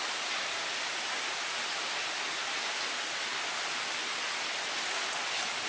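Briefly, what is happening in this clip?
Steady rushing of running water, as from seawater flowing through live-fish tanks.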